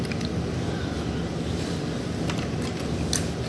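A few faint clicks of small die-cast metal toy cars being handled, over a steady low background hum.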